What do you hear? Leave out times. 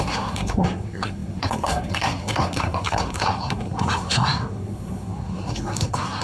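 A pug chewing and smacking a mouthful of soft minced food.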